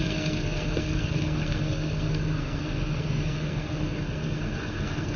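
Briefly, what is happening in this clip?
Komatsu 350 excavator's diesel engine and hydraulics running steadily, heard from inside the operator's cab as the boom and bucket are worked.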